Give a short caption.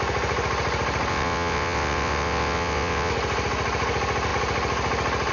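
Freshly rebuilt Onan twin-cylinder engine of a 1978 John Deere 316 garden tractor running steadily just after starting.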